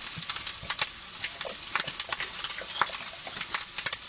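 Sliced sausage frying in a hot skillet: a steady sizzle with frequent sharp crackles and pops.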